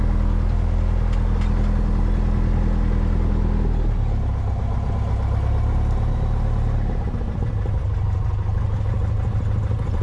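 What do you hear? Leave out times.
Cessna 172's piston engine and propeller running at low power on the ground, heard from inside the cockpit. Its note steps up and down a few times as the power changes while the aircraft starts to taxi.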